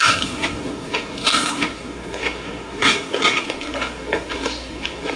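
Forks clinking and scraping against ceramic dinner plates, a few short separate clicks and scrapes spread over several seconds.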